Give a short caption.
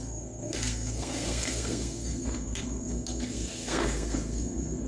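Hand tools raking and hoeing dry grass and straw over dry soil: uneven rustling and scraping with a few sharp knocks.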